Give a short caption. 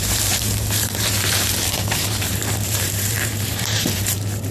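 Bubble wrap and plastic packaging being crinkled and torn open by hand, with a few sharp clicks along the way.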